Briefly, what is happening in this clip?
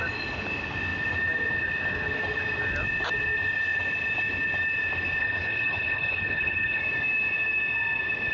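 Double-stack intermodal freight cars rolling past with a steady low rumble, their steel wheels squealing on the rails.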